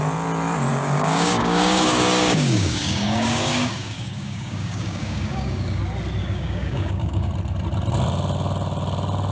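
Drag cars doing burnouts: engines revving hard in rising and falling sweeps while the rear tyres spin with a loud hiss, for about four seconds. After that the engines run on at a lower, steadier pitch.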